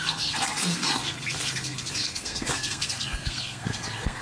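Birds chirping, many short, quick chirps overlapping, with a few soft thumps.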